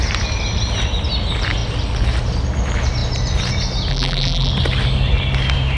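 Several small songbirds singing, with repeated high chirps and trills throughout, over a steady low rumble. Footsteps on a dirt path give occasional soft clicks.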